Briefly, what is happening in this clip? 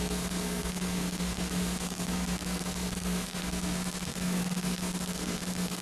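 Steady hiss with a constant electrical hum and no other sound: the noise floor of a transferred silent home movie that has no soundtrack of its own.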